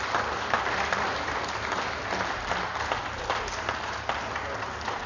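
Audience applauding: dense hand-clapping that slowly fades near the end.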